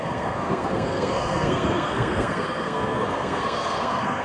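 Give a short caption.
Jet airliner engines running: a steady rushing hum with a faint steady whine, swelling and easing a little.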